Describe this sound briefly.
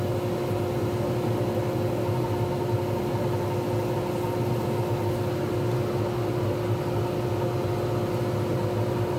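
Lathe running steadily at constant speed, spinning a resin pen blank: an even motor hum with a steady whine.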